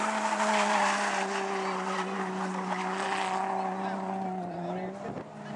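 A drift car's engine held at steady high revs through a long sideways slide, with tyres screeching on tarmac. It grows quieter near the end as the car draws away.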